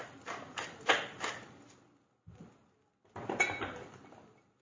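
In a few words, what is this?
frying pan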